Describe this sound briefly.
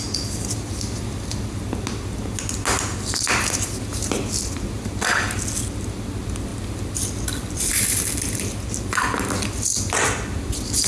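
Hollow plastic capsule balls being handled and pulled open, giving a scattering of sharp clicks and snaps with a few short rustles.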